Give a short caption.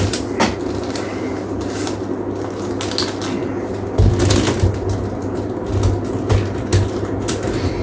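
Plastic pieces of a 6x6 speedcube clicking and snapping as they are pressed into place and turned by hand during assembly, at an irregular rate.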